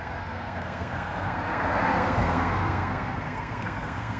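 Ford Mustang GT's V8 driving past, its engine and tyre sound swelling as it approaches, loudest about two seconds in, then fading as it moves away.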